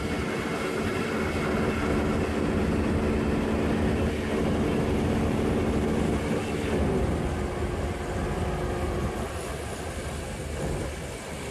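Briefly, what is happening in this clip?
Rice combine harvesters running in the field, dominated by the steady engine drone and machinery whir of the nearby Kubota combine.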